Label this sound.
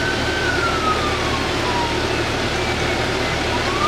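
siren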